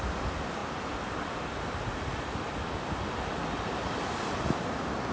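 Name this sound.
surf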